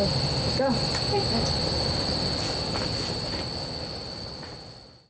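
Steady high-pitched insect chorus, with a couple of short voice sounds in the first second; everything fades out to silence near the end.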